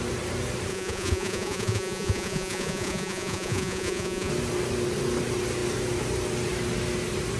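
Rotary floor buffer running steadily, its maroon screening pad spinning against a hardwood floor's finish, giving an even motor hum with a steady low whine over a broad rushing noise.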